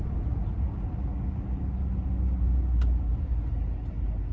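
Motorhome's 454 V8 engine running steadily under way, heard from inside the cab over road noise; it sounds like it's running pretty good. A single short click about three seconds in.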